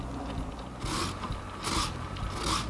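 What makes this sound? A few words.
pressure cooker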